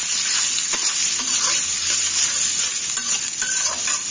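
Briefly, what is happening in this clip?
Chopped onion, garlic and green chillies sizzling in hot oil in a karahi, stirred with a flat metal spatula that scrapes across the pan. The sizzle is a steady hiss throughout.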